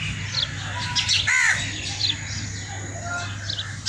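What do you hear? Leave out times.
Birds calling.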